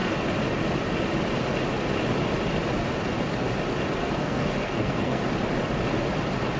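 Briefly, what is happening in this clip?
Car driving on an open road, heard from inside the cabin: steady tyre and road noise with the engine's hum.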